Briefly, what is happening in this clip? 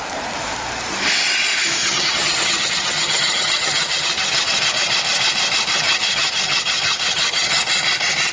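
Vertical single-cylinder steam engine with a 3-inch bore and 4-inch stroke running on steam from a boiler.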